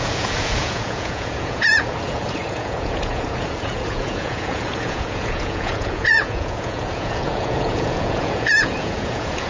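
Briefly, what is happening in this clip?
Seagulls calling over gentle surf washing up a sandy shore.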